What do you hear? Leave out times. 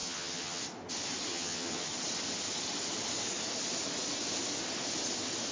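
Compressed-air gravity-feed spray gun hissing as it lays automotive paint onto a car body.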